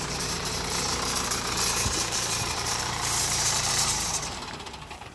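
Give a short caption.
Kubota M7040 tractor's four-cylinder diesel engine running steadily.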